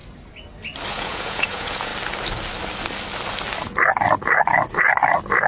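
Garam masala being ground to a wet paste on a flat stone slab with a stone roller (sil-nora): a rhythmic back-and-forth rasp, about four strokes a second, starting a little after three and a half seconds in. Before that, a brief quiet and then a steady hiss lasting about three seconds.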